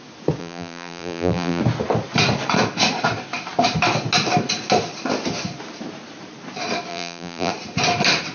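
Cockapoo puppy scampering and skidding about on a hard floor, its paws and claws making quick irregular patters and scuffs in two spells, with a few short squeaks among them.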